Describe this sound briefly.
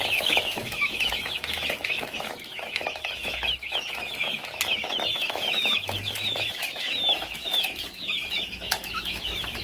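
A flock of young chicks peeping constantly, a dense chorus of many overlapping high chirps.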